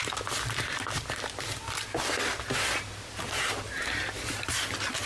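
Rustling, scraping and a few light knocks as stationery items and plastic pouches are pushed and slid into the pockets of a tightly packed canvas pouch.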